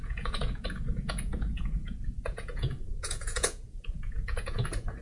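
Typing on a computer keyboard: quick, irregular key clicks.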